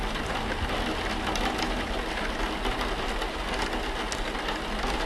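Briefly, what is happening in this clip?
Steady rain falling on a window pane.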